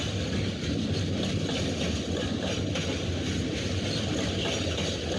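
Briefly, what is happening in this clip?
Model Class 66 Freightliner locomotive hauling five Tiphook wagons past on a model railway, a steady running hum with rapid clicking of wheels over the track.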